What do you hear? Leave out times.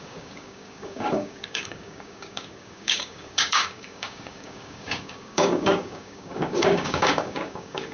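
Handling noise: scattered light clicks and knocks of a plastic wall charger, USB power meter and charging cable being handled and set down on a desk.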